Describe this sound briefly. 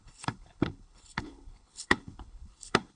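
Kitchen knife chopping root vegetables into bite-sized chunks on a cutting board.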